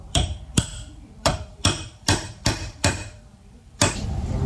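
Screwdriver working a screw in the gummed, rusty bevel gear of an old hand-cranked drill, giving a run of about eight sharp metal clicks roughly half a second apart. After the last click, about four seconds in, a steady hiss comes up.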